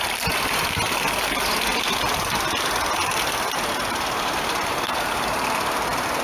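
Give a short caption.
Small live-steam model tram with a double-acting engine running on a garden railway track.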